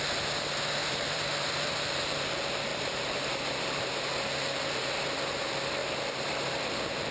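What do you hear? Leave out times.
Electric motor and propeller of a 3 m RC plane, heard from an onboard camera: a steady whine at nearly one pitch, under a constant rush of air noise.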